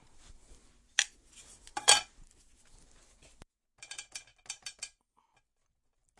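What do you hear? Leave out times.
Clicks and clacks of a plastic ink pad case and stamping tools being handled on a craft mat.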